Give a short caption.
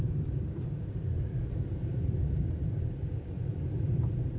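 A car driving, heard from inside the cabin: a steady low rumble of engine and tyre noise on the road.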